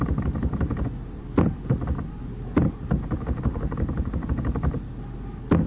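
Sharp clicks of a computer keyboard and mouse while text is edited. Three loud ones fall about a second apart in the middle and near the end, with fainter ticks between them, over a steady low hum.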